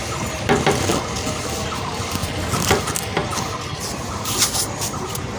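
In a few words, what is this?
ambient noise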